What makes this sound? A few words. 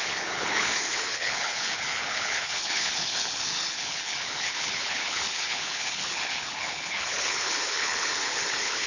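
welding torch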